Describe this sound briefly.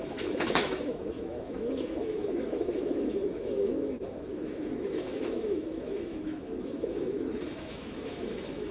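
A flock of domestic pigeons cooing together in a low, continuous, overlapping warble, with a few brief wing-splashes from birds bathing in shallow water.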